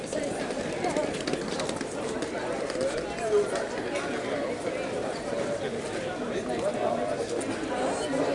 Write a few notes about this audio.
Brussels, the very famous Manneken-Pis, a statue of a baby pissing. You must be Belgian to understand, perhaps ! The same sound as everybody ? Yes probably, the place is invariable !